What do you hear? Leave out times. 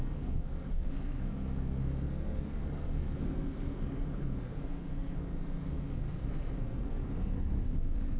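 Car engine and road rumble heard from inside the cabin while driving.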